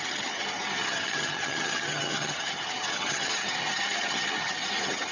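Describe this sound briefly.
Electric drill running a DeWalt diamond-impregnated core bit that grinds through house brick.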